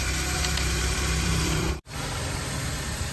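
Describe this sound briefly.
Remote-control Huina 593 model excavator running: a steady mechanical whirr with hiss.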